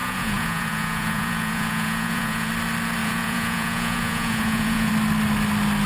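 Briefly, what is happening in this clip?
Kawasaki motorcycle engine under way on the open road.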